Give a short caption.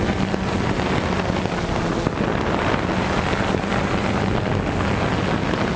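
DJI Phantom 2 quadcopter's four electric motors and propellers whining steadily, the pitch stepping up and down a few times as the throttle adjusts.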